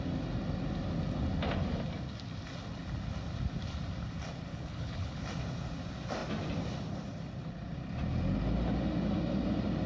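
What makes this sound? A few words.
backhoe loader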